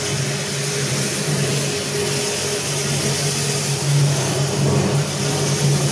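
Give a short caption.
Electric marble floor polishing machine running steadily as its pad works the wet stone: a constant motor hum over an even grinding hiss.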